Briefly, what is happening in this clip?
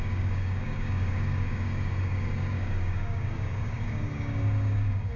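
John Deere tractor's diesel engine droning steadily, heard from inside the cab while it pulls a disc harrow.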